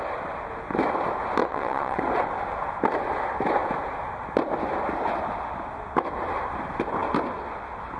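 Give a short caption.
Tennis balls being struck by rackets and bouncing on a clay court.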